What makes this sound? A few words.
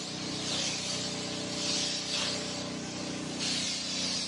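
spray gun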